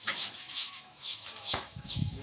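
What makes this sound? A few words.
hand scrubbing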